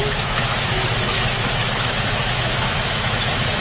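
Steady rain falling on wet pavement.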